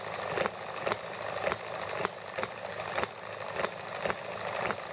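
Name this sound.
model engine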